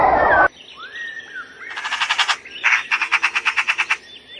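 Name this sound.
birds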